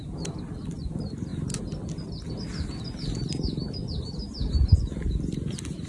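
A bird chirping over and over in a quick run of short, high, falling notes, over a low steady rumble, with a soft low thump about four and a half seconds in.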